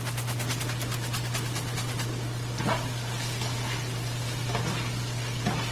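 Ground beef and vegetables sizzling in a frying pan while a spatula stirs and scrapes through them, knocking against the pan a few times in the second half. A steady low hum runs underneath.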